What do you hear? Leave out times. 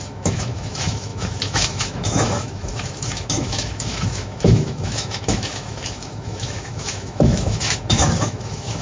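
Bread dough being kneaded by hand in a stainless steel bowl.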